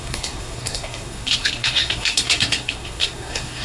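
Typing on a computer keyboard: a few scattered keystrokes, then a quick run of key clicks in the middle, over a low steady hum.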